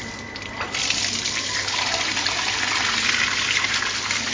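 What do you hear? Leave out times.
Backwash water from a household water filter gushing out of an open PVC outlet pipe and splashing onto the floor.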